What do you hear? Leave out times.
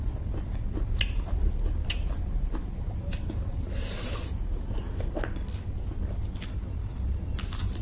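Close-miked chewing of a mouthful of food: irregular wet mouth clicks and crunchy bites, over a steady low hum.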